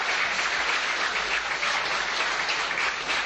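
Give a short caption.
Audience applauding steadily.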